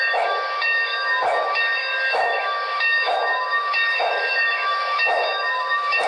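HO-scale Broadway Limited model of Santa Fe 4-6-4 Northern No. 3751 playing its DCC sound decoder's steam exhaust chuffs, about one a second, as it runs slowly. Under the chuffs is a steady hiss with several high whining tones. It comes thin, without bass, from the model's small onboard speakers.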